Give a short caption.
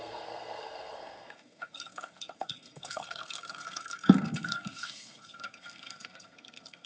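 Crinkling and rustling of a paper oatmeal pouch as it is handled, torn and emptied into a steel cup, in a string of short bursts of noise.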